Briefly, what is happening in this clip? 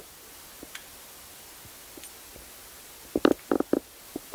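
Kittens moving about close to the microphone: irregular clusters of soft taps and clicks from small paws and claws.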